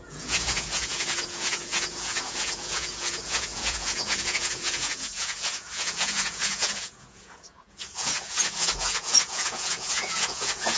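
Ground beef with grated onion and spices being kneaded by hand in a stainless steel bowl: a run of short, wet squishing and rubbing strokes. The strokes break off for under a second about seven seconds in.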